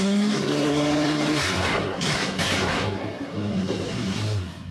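1976 Chevy LUV's Isuzu four-cylinder engine running loud with its muffler cut off, revved a few times in the middle, then dying down near the end.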